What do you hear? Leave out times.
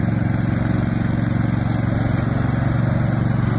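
Riding lawn mower engine running steadily and loud as the mower is driven across the lawn.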